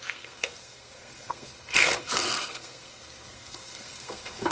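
A cordless power tool spinning out a skid plate bolt in one short whirring burst about two seconds in, with light metallic clicks and taps before and after.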